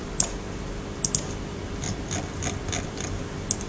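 Computer mouse clicking: a few sharp single clicks, two of them in quick succession about a second in, with softer faint ticks between, over a low steady hum. There is a brief hiss at the very start.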